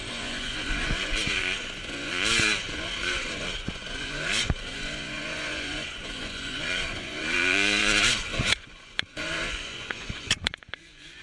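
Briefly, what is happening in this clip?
Off-road dirt bike engine revving up and down under throttle, its pitch rising and falling again and again.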